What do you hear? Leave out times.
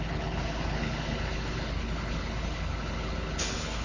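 Flatbed tow truck's engine idling steadily.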